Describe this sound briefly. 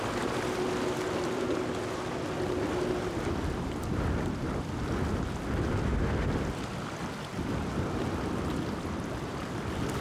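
Motor yachts running past on the water: a low engine drone and the wash of their wakes under steady wind rumble on the microphone.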